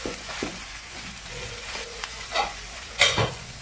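Beef fried rice stir-frying in a wok: a steady sizzle while a wooden spatula turns the rice, scraping and knocking against the pan several times, the loudest knock a little after three seconds in.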